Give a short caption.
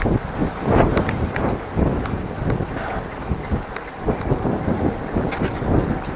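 Wind buffeting the microphone of a camera on a moving bicycle.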